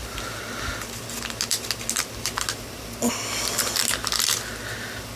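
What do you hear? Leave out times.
Blind-box toy packaging (cardboard box and plastic wrapping) handled and unpacked by hand, crinkling and tearing.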